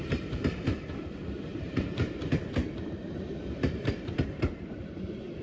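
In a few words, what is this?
steam train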